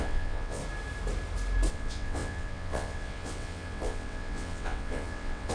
Karel du Jardinstraat, Amsterdam, Nederland - Trap portiek/ Porch stairs
(description in English below)
Een beetje spelen met geluid maakt de omgeving een stuk spannender. Zoek de plekjes op met een bijzondere akoestiek, zoals deze portiek. Om bij de woningen te komen moet je eerst de trap omhoog. De ruimte vraagt erom om even te fluiten of een oehoe geroep te maken.
Playing with sound makes the environment a lot more exciting. Find the spots with a special acoustic, like this porch. To reach the house you have to walk up the stairs. The space begs to make a whistle or an echo-sound.
Amsterdam, The Netherlands, October 2013